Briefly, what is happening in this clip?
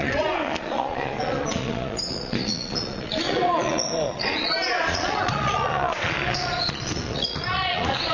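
A basketball dribbling and bouncing on a hardwood gym floor during play, mixed with indistinct voices of players and onlookers.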